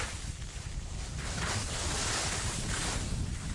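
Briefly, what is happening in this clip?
Skis hissing and scraping over packed snow during a run, with wind rumbling on the microphone; the ski hiss swells and fades several times.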